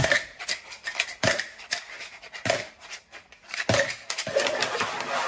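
Dice cup swept across a wooden tabletop, scooping up dice one at a time: four sharp clacks about a second apart as each die is caught, with dice rattling and the cup scraping on the wood in between. Near the end, about a second of steady rattling as the dice are swirled together inside the cup, which then stops suddenly.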